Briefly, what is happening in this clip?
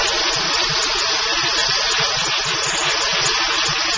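Bathroom sink tap running steadily while hands are washed under the stream.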